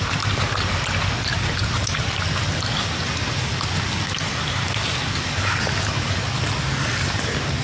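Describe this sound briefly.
Long-tailed macaque eating dragon fruit and rambutans: scattered sharp clicks and smacks of chewing and peel handling over a steady outdoor hiss.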